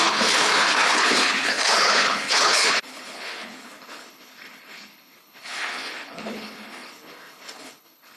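Old chair-seat lining and padding being torn off by hand: loud tearing and crackling with a few sharp rips, which stops abruptly about two and a half seconds in. Faint rustling of the loose stuffing follows.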